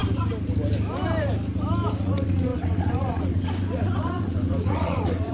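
The engine of the Afghan-built supercar prototype, a Toyota-sourced engine, running steadily with an even low rumble, while several people talk around the car.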